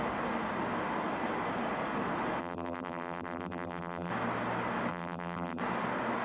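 Steady static hiss from an EVP box, a ghost-hunting noise device, with a faint low hum coming up midway.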